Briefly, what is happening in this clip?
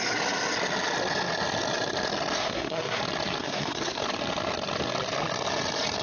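Warm vinegar-and-water descaling solution gushing under pressure out of the open drain port of a Suburban RV water heater and splashing over the access panel: a steady rushing splash that eases only slightly. The water comes out frothy.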